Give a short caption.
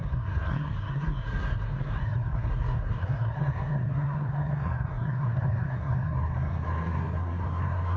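Race truck engine at racing speed, heard from inside the cab.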